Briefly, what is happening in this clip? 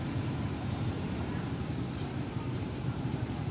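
Steady traffic noise from cars and motorcycles on a busy city road, mixed with the voices of people talking nearby.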